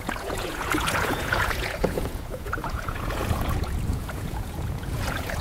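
Kayak paddle strokes: water swishing and dripping off the paddle blades, heaviest about half a second in and again near the end, over a faint low rumble.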